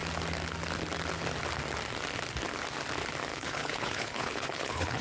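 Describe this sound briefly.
Rain falling steadily, an even patter of fine drops ticking on the wet road and surroundings.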